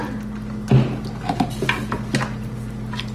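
Kitchen utensils knocking and clicking against a wooden mortar as a metal ladle pours sauce in and wet papaya salad is stirred. There is a cluster of clicks near the start and one loud knock about a second in.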